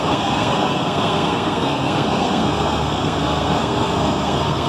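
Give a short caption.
Steady rushing street noise from a line of parked hybrid transit buses idling, with wind on the microphone.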